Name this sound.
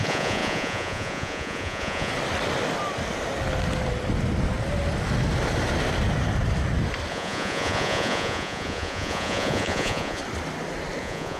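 lake waves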